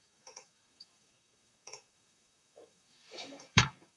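Computer mouse clicking a few times, spaced a second or so apart, then a short rustle and a single sharp knock about three and a half seconds in, the loudest sound.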